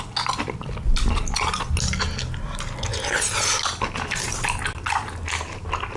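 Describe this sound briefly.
A person eating malatang close to the microphone.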